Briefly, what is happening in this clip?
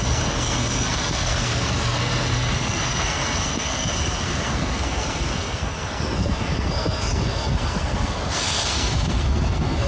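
Heavy diesel semi tractor running as it hauls a loaded lowboy trailer.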